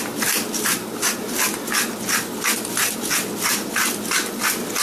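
Hand-twisted pepper mill grinding mixed peppercorns: a short rasping crunch with each twist, in an even rhythm of about three a second.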